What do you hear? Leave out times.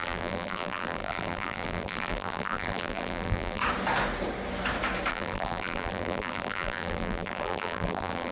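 General atmosphere inside a school building: irregular knocks and clatters scattered over a steady low hum.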